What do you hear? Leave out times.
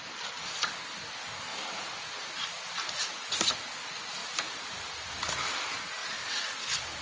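Steel putty knife scraping and clicking against a hawk board and the wall while spreading wall putty, a long run of short irregular scrapes and taps.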